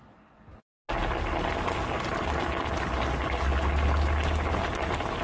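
Food sizzling in a frying pan, cutting in abruptly about half a second in after faint room tone, with a low hum underneath.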